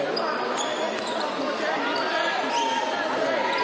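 Live basketball game sound in an arena: a basketball being dribbled on the hardwood court under a steady murmur of crowd and player voices, with a few short high squeaks.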